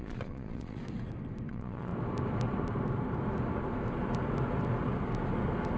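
Car driving at road speed, with engine and tyre noise heard from inside the cabin, getting louder about one and a half seconds in.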